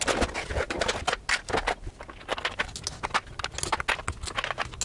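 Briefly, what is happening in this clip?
A cardboard keycap box being handled and opened.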